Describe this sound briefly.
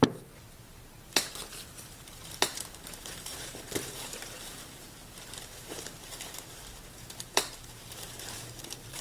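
Rustling and crinkling of an artificial flower wall's plastic leaves and fabric as hands work against it, hanging a sign by fishing line, with scattered light clicks and taps.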